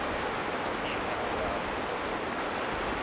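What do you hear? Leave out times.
The Rio Grande running over boulders and riffles: a steady, even rush of flowing water.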